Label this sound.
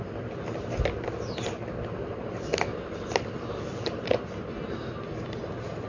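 puzzle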